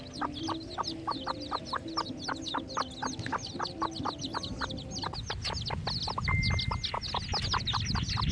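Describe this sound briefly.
Wild chicken chicks peeping in a rapid, continuous run of high chirps.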